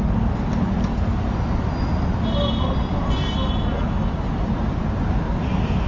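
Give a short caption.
Busy city street ambience: a steady rumble of road traffic, with passers-by talking.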